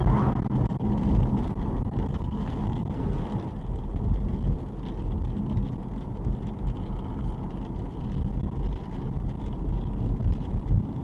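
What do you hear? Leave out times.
Steady low rumble of a car's engine and its tyres on a wet road, heard from inside the cabin.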